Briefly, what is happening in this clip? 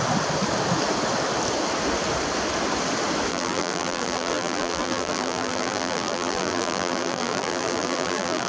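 Rushing mountain stream pouring over rocks: a steady, even hiss of water with no bird calls standing out.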